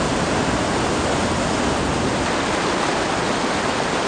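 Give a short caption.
Creek water rushing down a rock slide cascade, a steady even rush of white water.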